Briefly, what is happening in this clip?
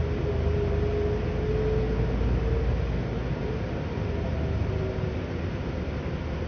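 New Flyer XD60 articulated diesel bus heard from inside while under way: a steady low engine and road rumble.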